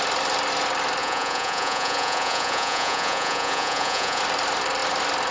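Film projector running: a steady, rapid mechanical clatter over a constant hum.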